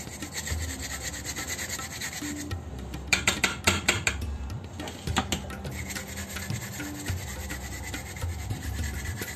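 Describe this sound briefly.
Fresh ginger being grated on a hand grater, a steady rasp of quick scraping strokes.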